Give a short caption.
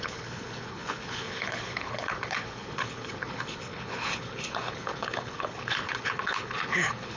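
Plastic dog puzzle toy clicking and clattering irregularly as a black Labrador's nose works its sliding lids and bone-shaped pegs to get at hidden treats.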